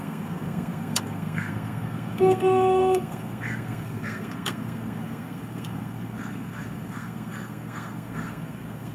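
Boat engine running steadily at slow speed, with a loud horn blast lasting a little under a second about two seconds in. Near the end comes a quick run of short, repeated bird calls.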